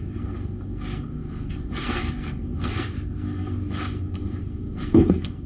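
Hands rubbing vegetable shortening into flour in a plastic mixing bowl: soft, repeated rustling swishes as the fat is worked in and its lumps broken up. A single sharp knock comes a little after four and a half seconds in, with a fainter one about a second later.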